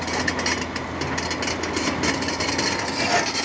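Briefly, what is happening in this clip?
Tata Hitachi EX200LC tracked excavator's diesel engine running steadily.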